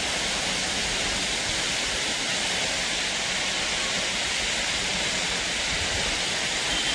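Steady rush of water from a waterfall and the stream below it, an even, unbroken noise.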